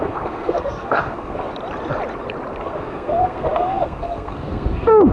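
Steady wind and shallow sea water washing around a wader, with a few faint wavering calls in the background. About five seconds in comes one short, loud cry that falls steeply in pitch.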